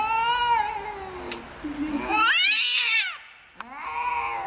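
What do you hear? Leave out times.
Cats yowling at each other in an aggressive standoff: three long, drawn-out, wavering caterwauls in a row.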